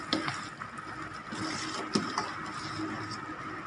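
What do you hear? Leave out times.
A metal ladle stirring soup in a large stainless steel pot, knocking against the pot a few times with light clinks over a faint steady hum.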